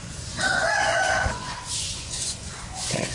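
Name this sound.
animal call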